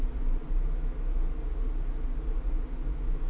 Genappe, Belgique - Pump
In the woods, there's a small house. It's a big pump, extracting water from the ground.
Genappe, Belgium